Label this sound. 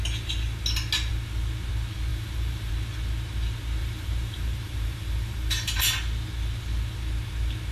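cutlery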